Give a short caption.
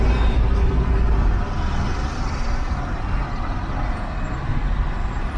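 Car driving through city traffic.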